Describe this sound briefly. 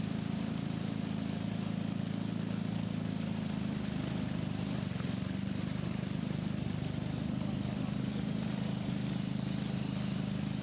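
A small boat engine running steadily under way, an even low drone with a hiss of water and wind above it.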